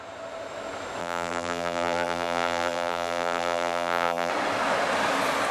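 A DB regional train of double-deck coaches, hauled by a BR 143 electric locomotive, passes at speed. The rolling and rushing noise of its wheels on the rails swells as it approaches and is loudest about four and a half seconds in as the locomotive goes by, then starts to fade.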